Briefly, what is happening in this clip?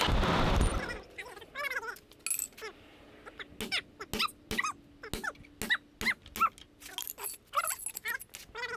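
Two handheld gas torches burning with a loud, steady rush as they heat a rusty steel caster wheel's axle.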